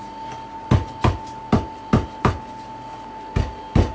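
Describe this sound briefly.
A flat spatula tapping on a loose biscuit-crumb tart base to pack it down: about a dozen sharp taps in three quick runs.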